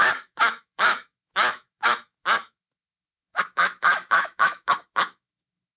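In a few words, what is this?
duck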